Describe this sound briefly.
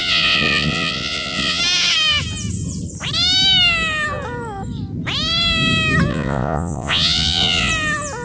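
A cat meowing again and again.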